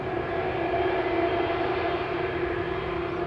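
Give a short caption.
Boeing 767-300 jet engines heard from afar as the airliner rolls along the runway after landing: a steady jet roar with a held whine.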